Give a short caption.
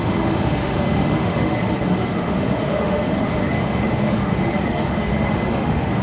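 Orange Taiwan Railways electric locomotive hauling a passenger train slowly along a station platform and coming to a stand, with a steady low rumble of wheels and running gear.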